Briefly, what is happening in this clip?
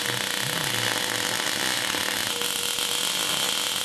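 MIG welder arc crackling and sizzling steadily while a steel bracket is welded on, its tone shifting abruptly a few times.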